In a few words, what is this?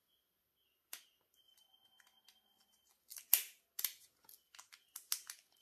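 candy wrapper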